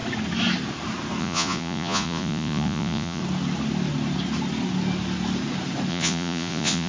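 A steady low motor hum, with a few sharp clicks scattered over it.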